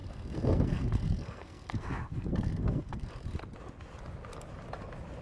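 Mountain bike rolling along a stone-paved path, with tyre rumble and small clicks and rattles from the bike; it is louder in the first half and quieter from about halfway.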